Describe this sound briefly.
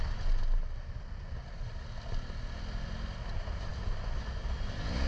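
BMW GS adventure motorcycle riding, its engine pitch rising and easing off several times as the throttle opens and closes, under a steady rush of wind and road noise.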